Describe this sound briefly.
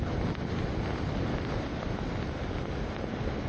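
Wind noise buffeting the microphone over a vehicle's running and road noise, driving through heavy snowfall.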